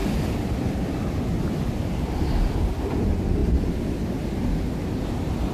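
Rough sea surf washing steadily against shoreline rocks, with wind rumbling on the microphone.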